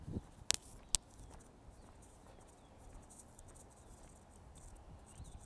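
Soft, irregular footsteps of a person walking, with faint bird chirps and two sharp clicks close together about half a second in.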